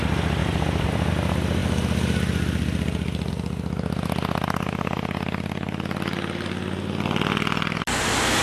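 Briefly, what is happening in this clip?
Motorcycle engines heard from the roadside as several bikes ride one after another through a hairpin bend, starting with a Suzuki GSX-R sport bike and later a BMW GS adventure bike.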